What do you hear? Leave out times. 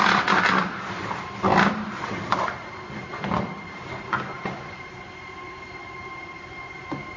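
GroTech LD60 belt-type color sorting machine running with a steady hum and two steady high tones.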